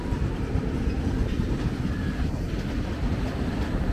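Passenger train of LHB coaches rolling past: a steady low rumble of wheels on the rails with light clacking.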